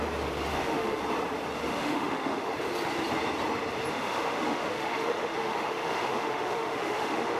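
Passenger coaches of a rapid train running past close by at speed: a steady, loud rush of wheels on the rails. A low hum underneath fades out about one and a half seconds in.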